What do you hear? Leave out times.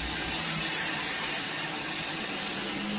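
Handheld shower head spraying water onto a malamute's thick coat in a bathtub, a steady hiss of running water.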